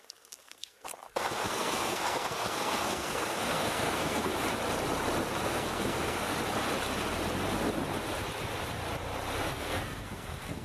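Wind rushing over a camera microphone held outside a moving vehicle beside its front wheel, with the tyres splashing through a shallow water crossing and rolling over a gravel road. It starts abruptly about a second in, after a few faint clicks and rustles.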